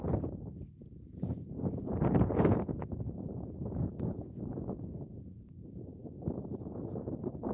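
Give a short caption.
Horses moving and grazing close to the microphone in a grassy pasture: irregular rustling and munching noises.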